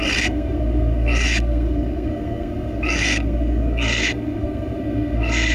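Barn owl giving rasping, hiss-like snore calls: five short bursts about a second or so apart, over a steady low hum.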